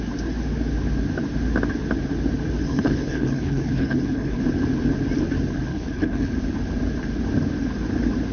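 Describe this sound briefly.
A car driving along a street, heard from inside.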